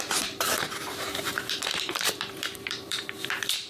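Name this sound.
foil wrapper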